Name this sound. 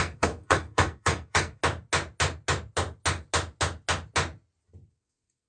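hammer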